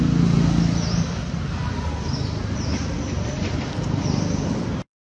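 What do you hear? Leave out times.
Outdoor background noise: a steady low rumble like passing road traffic.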